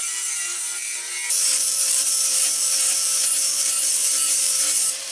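Angle grinder with an abrasive disc grinding plasma-cut 1.5 mm steel parts to clean up their edges: a steady hiss over a steady motor whine. It gets louder about a second in and stops abruptly near the end.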